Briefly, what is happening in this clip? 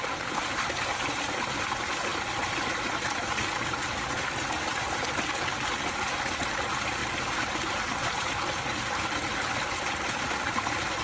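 Water pouring from an inflow pipe into a pool, splashing steadily.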